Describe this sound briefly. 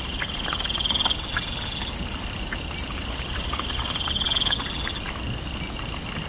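Trail-camera audio sped up fourfold: night insects chirping in a regular repeating pattern over a low steady hiss.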